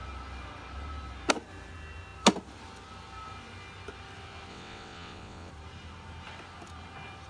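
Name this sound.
bee package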